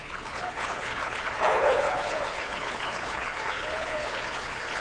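Audience applauding. The clapping swells to its loudest about two seconds in, then holds steady.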